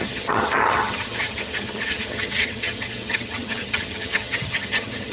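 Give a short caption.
Liquid sizzling and bubbling in a skillet.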